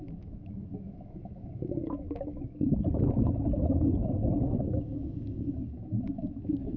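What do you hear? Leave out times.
Scuba regulator exhaust bubbles heard underwater: a muffled, low rumble of bubbling that swells in several surges as divers exhale.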